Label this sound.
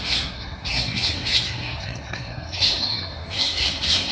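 birds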